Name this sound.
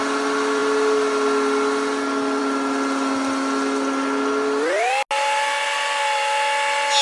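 thickness planer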